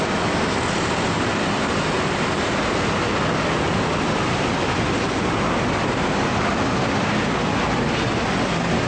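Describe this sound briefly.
Steady city street traffic noise, an even wash of sound with no single event standing out.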